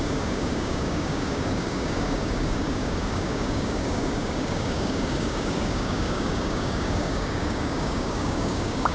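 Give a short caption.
Mountain stream water rushing steadily.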